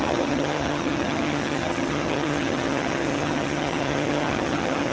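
Steady machinery drone around the airport, an even rushing noise with a low hum underneath, unchanging throughout.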